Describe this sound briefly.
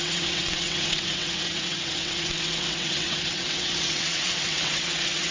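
Back bacon rashers sizzling steadily in a hot, lightly oiled frying pan as more rashers are laid in; the even sizzle is the sign of a pan hot enough for frying. A steady low hum runs underneath.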